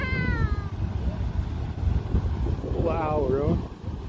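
Beehive Geyser erupting: a steady low rushing noise from its water column. A high, falling squeal of a voice comes at the very start, and a wavering shout of 'Ah!' comes near the end.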